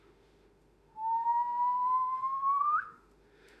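A man whistling one long note that begins about a second in, rises slowly in pitch and ends with a quick upward flick: an admiring whistle.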